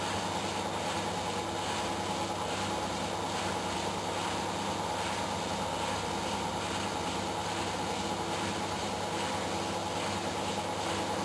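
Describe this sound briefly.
Candy GO4 1274 LH front-loading washing machine spinning at 800 rpm: a steady, even whine over a low hum and rushing noise as the drum turns at constant speed.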